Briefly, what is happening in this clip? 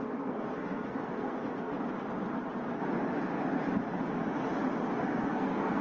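BMW 330d Touring, with its straight-six diesel, driving along a road at speed.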